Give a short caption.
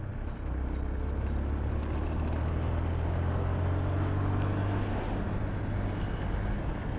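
Honda CB 300R's single-cylinder engine running steadily while the motorcycle is ridden along the road, with rushing wind noise from riding.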